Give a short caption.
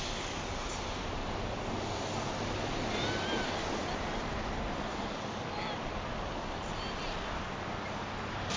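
A Vespa 946 scooter's small single-cylinder engine running at low speed under steady outdoor noise, with indistinct voices in the background.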